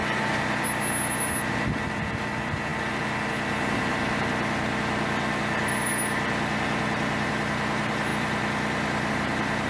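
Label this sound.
diesel engine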